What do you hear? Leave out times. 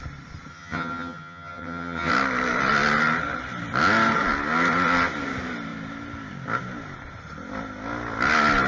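Dirt bike engine heard from a helmet-mounted camera, revving up hard and backing off over and over as the rider accelerates out of corners and rolls off into the next, with a few sharp knocks in between.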